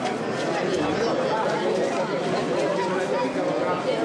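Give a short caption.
Crowd of spectators chattering, many voices talking over one another at a steady level.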